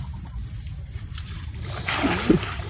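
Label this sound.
footsteps in water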